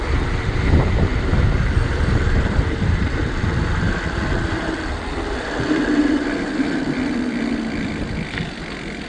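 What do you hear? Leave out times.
Wind rushing over the microphone with tyre rumble from a mountain bike in motion: a fluctuating noise strongest in the low end.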